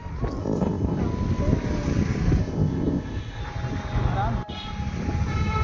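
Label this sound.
vehicle horn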